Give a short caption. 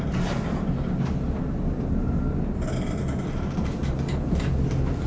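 LUTZ glass elevator car travelling in its shaft: a steady low running hum with scattered rattles and clicks.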